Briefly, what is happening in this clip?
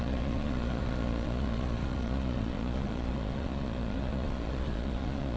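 Truck engine running steadily under load as it pulls a boat on its trailer up from the beach, heard from inside the cab.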